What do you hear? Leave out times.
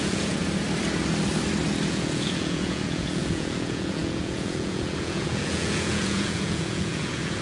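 Busy street traffic, mostly motorcycles and scooters with some cars, passing steadily in a continuous mix of small engines running.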